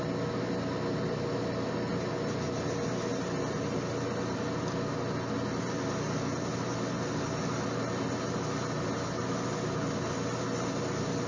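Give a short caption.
Metal lathe running steadily with a hum from its motor and gears while a part is turned in a 5C collet.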